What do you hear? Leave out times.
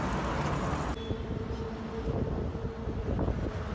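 Heavy diesel lorries passing close by on a highway.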